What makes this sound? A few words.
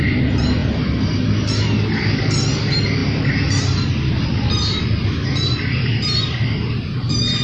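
kitten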